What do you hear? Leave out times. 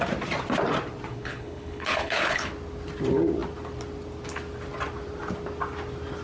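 Handling noises from a rubber bicycle tyre and hand snips: rubbing, rustling and scraping in a few short bursts.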